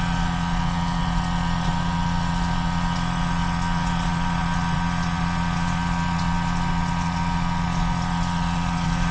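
Steady electrical mains hum with a buzzing stack of overtones from a switched-on hi-fi system with no record yet playing.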